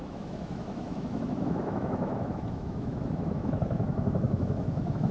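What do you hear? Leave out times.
Tandem-rotor Chinook helicopter hovering low over water.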